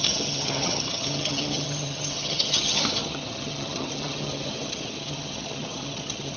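Thin-sliced beef brisket rolled around green onion salad searing on a hot stone grill, giving a steady, even sizzle.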